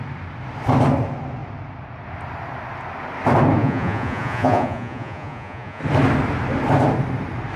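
Cars driving over a bridge expansion joint, heard from beneath the steel girder deck: a steady traffic rumble broken by about seven sharp clunks with a short ring after each, some coming in quick pairs.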